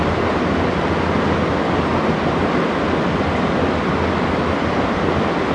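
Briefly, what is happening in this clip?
Steady rush of flowing river water, an even noise that stays the same throughout.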